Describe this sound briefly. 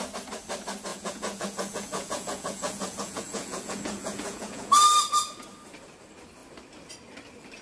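Small narrow-gauge steam locomotive.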